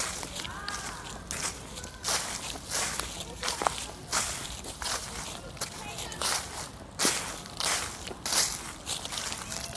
Leaves are falling and lie thick after a spectacularly colourfull autumn. Mostly these are yellow lime leaves but later the drier crackles are from brown maple and poplar leaves.
Berlin, Germany